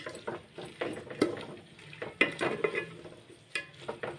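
Spoon stirring a thick curry in a metal pot, mixing in freshly added coriander, with about ten irregular clinks and knocks against the pot's sides over a faint sizzle.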